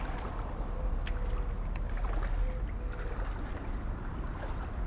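Wind buffeting the camera microphone: a steady, uneven low rumble, with a few faint ticks.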